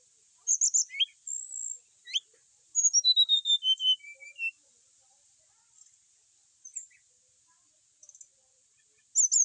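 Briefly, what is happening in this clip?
Brown-chested jungle flycatcher singing: repeated short phrases of quick, varied high notes, several running downward in pitch.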